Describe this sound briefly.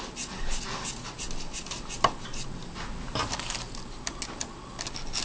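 Hands working small parts inside an Otterbox 3250 hard plastic case, making scattered clicks, taps and rubbing.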